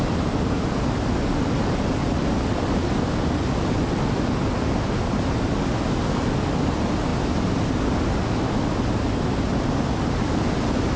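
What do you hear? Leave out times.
Steady cabin noise of the Diamond DA62's twin turbo-diesel engines running at cruise power, with airflow, a dull even drone with no change in pitch.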